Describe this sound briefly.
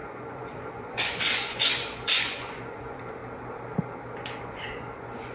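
Short hisses from an aerosol can of Rust Check penetrating spray.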